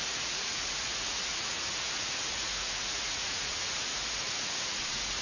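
Loud, steady white-noise static hiss that cuts in abruptly and drowns out everything else, strongest in the high treble.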